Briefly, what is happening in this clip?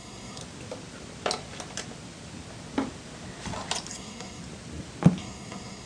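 Scattered light clicks and taps, about six in all, as a metal tablespoon and plastic bottles are handled while dish soap is measured out and spooned into a plastic water bottle.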